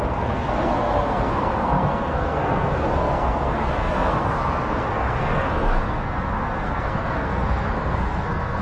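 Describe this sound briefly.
Wind rushing over the microphone of a camera riding along on a bicycle, mixed with traffic noise.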